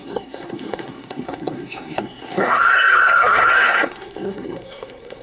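A horse whinnies loudly, one long wavering neigh lasting about a second and a half, midway through. Scattered hoofbeats sound around it.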